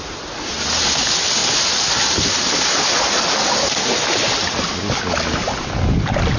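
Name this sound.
water splashing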